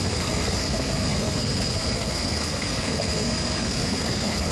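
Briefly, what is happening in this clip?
Low rumbles of distant thunder from a storm a couple of miles off, swelling a few times over a steady outdoor hiss, with a thin steady high tone above.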